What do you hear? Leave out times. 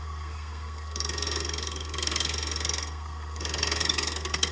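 Wood lathe running with a steady low hum while a gouge makes interrupted cuts into a spindle turned on an off-centre axis, the tool meeting air and wood in turn on each revolution.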